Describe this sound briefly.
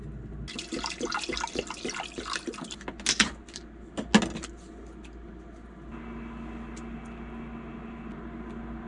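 Water running from a tap into a small sink and splashing, with sharp knocks of things being handled.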